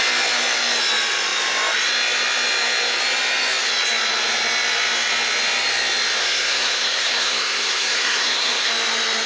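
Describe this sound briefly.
Milwaukee angle grinder running under load, grinding down a Peterbilt engine-mount bushing to a smaller diameter.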